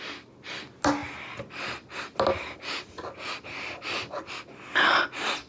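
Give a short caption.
A person sniffing a lip balm stick over and over: short, quick inhalations through the nose.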